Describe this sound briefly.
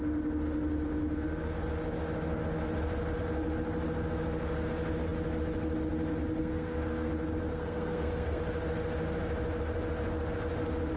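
Amphibious gyroplane in flight, its engine and propeller running steadily at cruise power: a loud, even drone with a strong low hum.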